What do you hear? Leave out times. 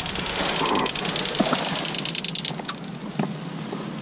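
Fish-finder sonar transducer pinging, heard underwater.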